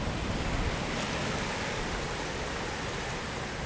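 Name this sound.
ocean waves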